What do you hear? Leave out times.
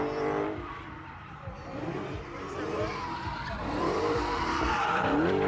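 A Dodge Charger doing donuts.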